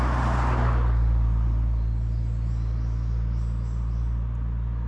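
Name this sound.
vehicle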